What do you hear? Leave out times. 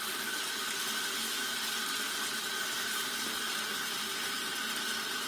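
Bathtub faucet running steadily, its stream pouring through a metal mesh strainer into a tub filling with water.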